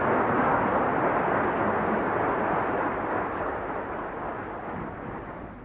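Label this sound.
applause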